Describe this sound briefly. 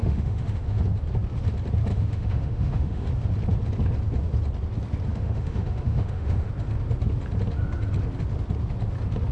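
Wind buffeting the microphone while walking: a steady, unsteady-edged low rumble with faint hiss above it.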